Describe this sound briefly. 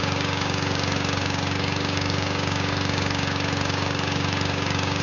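A push lawn mower's small single-cylinder engine runs steadily at an even speed while burning gasoline mixed with black powder.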